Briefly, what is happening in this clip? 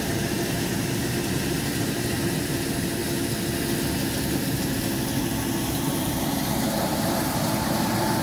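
Tractor engine running steadily while it drives a PTO-powered wheat straw chopper (bhusa machine) that picks up stubble and blows chopped straw into a trailer, the engine and machine humming together.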